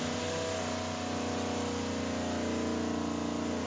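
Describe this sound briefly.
347 cubic-inch stroker small-block Ford V8, carbureted with a hydraulic roller cam, running under load on an engine dyno during a power pull.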